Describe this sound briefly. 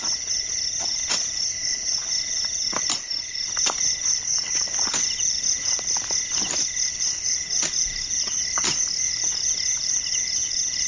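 Night insects trilling steadily in rapid, even pulses at a high pitch, with a fainter lower tone beneath. Irregular sharp clicks and rustles from pulling weeds and handling camping gear cut across it.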